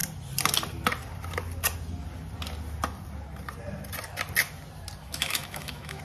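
Irregular sharp clicks and crinkles from gloved hands handling a tube of hair colour and its packaging, over a low steady hum.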